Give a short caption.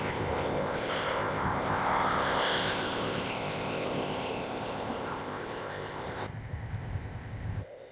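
A vehicle driving past on a snowy road.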